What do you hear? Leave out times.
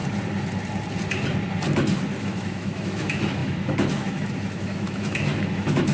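Vertical form-fill-seal snack pouch packing machine running.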